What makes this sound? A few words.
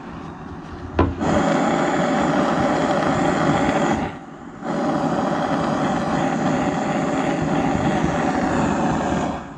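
butane torch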